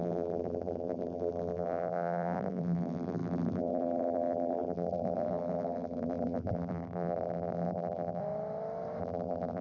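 Car engine accelerating, its pitch climbing in long rising sweeps that drop back at gear changes, about two and a half seconds in and again near seven seconds, with a short sharp click at the second change.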